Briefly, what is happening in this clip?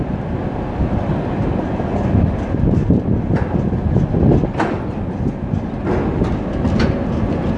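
Freight train of tank cars rolling past, wheels rumbling and knocking on the rails. A few short, sharp metallic squeaks stand out.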